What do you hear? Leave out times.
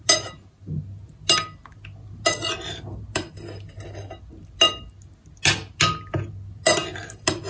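A metal spoon clinking against a ceramic bowl while scooping stew: about a dozen sharp clinks at irregular intervals.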